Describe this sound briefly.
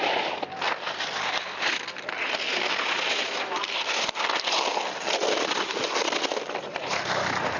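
Giant slalom skis carving turns on hard, icy snow: the edges make a continuous scraping hiss that swells and fades with each turn, broken by many short crackles as they chatter over the ice.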